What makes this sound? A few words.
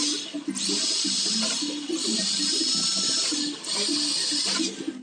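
electric drill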